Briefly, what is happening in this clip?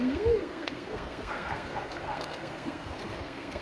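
Shallow stream running over rocks, a steady rushing.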